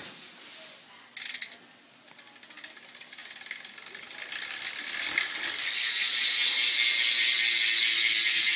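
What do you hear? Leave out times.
Rear hub of a Fit Inman One BMX bike ratcheting as the wheel freewheels: a few faint clicks.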